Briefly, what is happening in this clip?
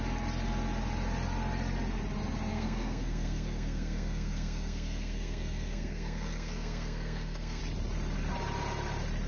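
Kubota A211 narrow tractor's three-cylinder diesel engine running steadily as it pulls a cultivator through a field, with a higher whine that drops out and returns several times.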